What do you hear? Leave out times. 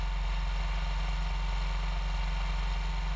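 Motorcycle riding at cruising speed: a steady engine hum under loud wind and road rumble.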